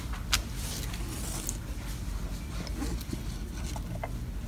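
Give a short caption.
A few faint, light clicks of small metal snap parts being picked up from a wooden table and set into the die of a hand snap press.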